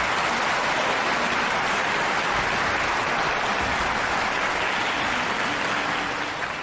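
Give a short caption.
Concert audience applauding.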